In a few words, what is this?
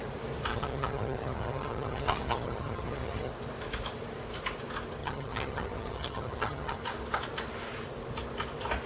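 clicks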